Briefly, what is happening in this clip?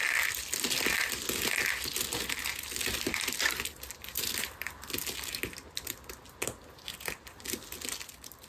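Handfuls of thin cut soap slivers crushed and squeezed between the fingers: a crisp crackling crunch in many repeated squeezes.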